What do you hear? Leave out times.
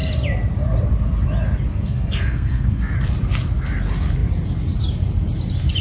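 Several small birds chirping and twittering.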